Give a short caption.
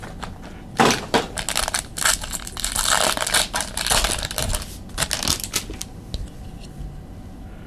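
Panini Chronicles basketball card packs being torn open, their wrappers ripping and crinkling in several bursts, with sharp clicks from handling between them.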